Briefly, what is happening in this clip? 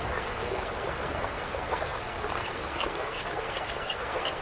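River water running steadily.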